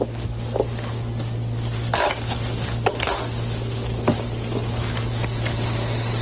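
A hard briefcase being handled and opened, giving a few short clicks and knocks, over a steady low hum.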